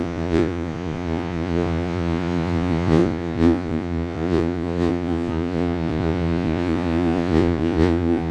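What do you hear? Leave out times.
Commuter electric multiple-unit train pulling out past the platform, its wheels clacking over the rail joints, mostly in close pairs as each bogie passes, over a continuous running rumble.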